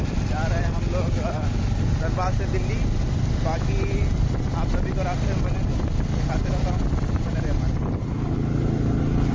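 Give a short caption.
Motorcycle engine running steadily while the bike is ridden along a road, with wind noise on the microphone.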